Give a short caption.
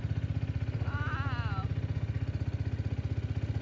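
Small boat-mounted engine running steadily, driving a water pump that sprays canal water through a nozzle with a rushing hiss.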